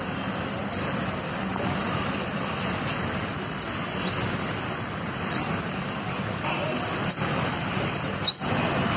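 Bird chirping: short, high, quick chirps repeated about once a second over faint background hiss, the loudest a little before the end.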